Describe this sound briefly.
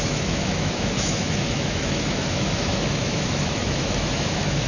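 Steady low rumble of background machinery and fans in a garment workshop, with a few faint clicks of metal parts being handled.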